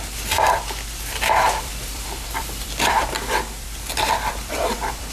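Chef's knife slicing through a red bell pepper on a wooden cutting board: faint, irregular crisp cuts and light taps of the blade on the board, several in a row.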